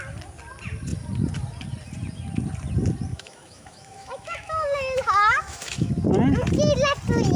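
Low rumbling on the phone's microphone for a few seconds. Then several high, wavering, falling voice-like calls in the second half, the loudest near the end.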